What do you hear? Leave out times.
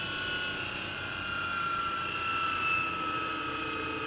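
Hughes OH-6A helicopter on the ground, heard from inside the cockpit: the Allison T63 turboshaft's steady high whine over the rotor and engine noise.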